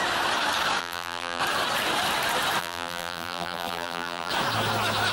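Audience laughter: many people laughing together in a dense, steady wash right after a punchline.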